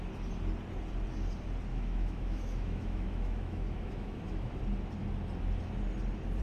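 Steady low rumble inside a moving gondola cable car cabin as it travels along its cable.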